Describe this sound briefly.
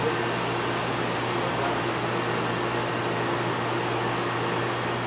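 Steady hum and hiss of aquarium equipment running: the pumps and water circulation of a saltwater holding system.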